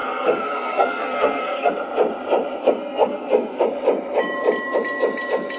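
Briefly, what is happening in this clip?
G-scale garden-railway steam locomotive's sound unit chuffing as the train pulls away.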